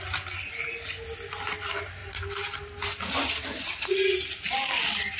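Rustling and crinkling of plastic packing material with scattered sharp clicks as a young fruit plant, its stems bound with plastic strapping, is handled for packing. The rustling grows louder about four and a half seconds in.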